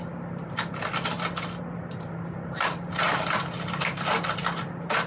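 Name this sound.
electrical connector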